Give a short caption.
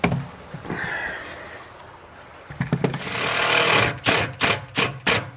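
Cordless drill countersinking a screw hole in a composite cabinet face frame.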